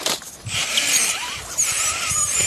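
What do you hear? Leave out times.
Electric drive motors and gearboxes of RC rock-crawler trucks whining as they crawl over rocks, the pitch rising and falling with the throttle.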